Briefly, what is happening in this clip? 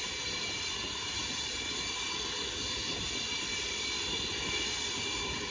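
Antonov An-124-100's four D-18T turbofan engines running at taxi power.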